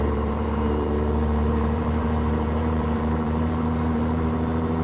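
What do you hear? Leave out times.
Straight-piped semi truck diesel engine heard from inside the cab, running loud and steady under load.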